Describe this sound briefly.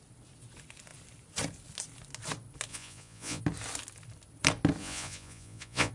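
Thick clay-based butter slime, white Daiso clay mixed into slime, being squished, stretched and torn apart by hand, giving irregular crackling, tearing pops.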